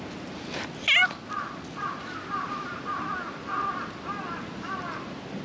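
Black cat giving one short, loud meow about half a second in while being stroked, followed by a run of softer wavering calls for a few seconds.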